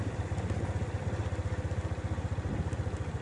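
Small motorcycle engine running at low speed, a steady, rapid, even pulse.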